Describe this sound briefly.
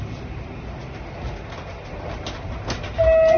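Express train running with a steady low rumble heard from inside the carriage.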